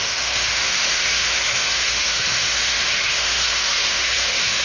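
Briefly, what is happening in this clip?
Whole shrimps sizzling in melted butter in a frying pan, with occasional clicks and scrapes of a utensil stirring them.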